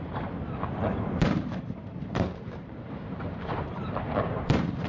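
Fireworks display: aerial shells bursting with sharp bangs. There are four bangs: one about one and a half seconds in, another a second later, and two close together near the end, the first of these as loud as the opening one. Steady background noise runs between them.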